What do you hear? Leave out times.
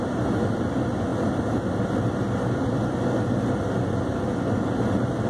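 Chevrolet Cavalier idling, heard from inside the cabin: a steady low engine hum under an even rush of air noise.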